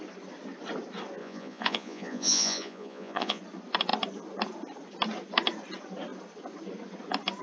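Computer keyboard typing: irregular single keystrokes and small runs of key clicks. There is a short hiss about two and a half seconds in.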